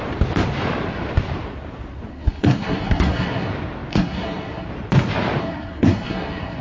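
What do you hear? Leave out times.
An aerial fireworks display bursting: a rapid, irregular series of sharp bangs, each trailing off in an echo.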